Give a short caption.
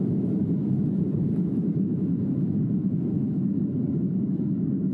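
Airliner jet engines at takeoff heard from inside the passenger cabin.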